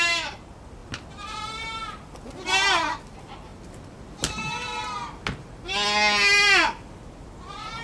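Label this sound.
goat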